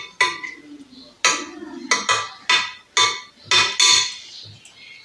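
Metal utensil clinking and scraping against a cut-glass dish while spreading custard: about nine sharp, irregular clinks, the loudest about three and a half seconds in.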